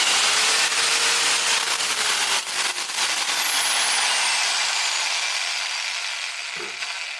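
Half-inch non-hammer electric drill with a half-inch carbide masonry bit grinding through concrete block. It starts suddenly, its pitch sinks steadily, and it fades and stops near the end as the bit breaks into the block's hollow core.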